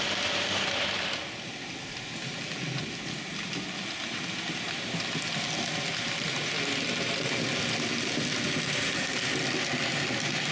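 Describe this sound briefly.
Model freight train rolling past on the layout's track.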